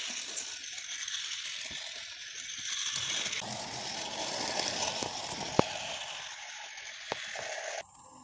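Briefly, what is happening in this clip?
Battery-powered toy steam train running on plastic track.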